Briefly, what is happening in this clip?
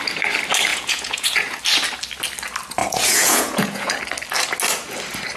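A man biting into and chewing a soft, fatty slab of braised pork belly held in chopsticks: wet mouth sounds with many small clicks and smacks, and a few longer sucking swells.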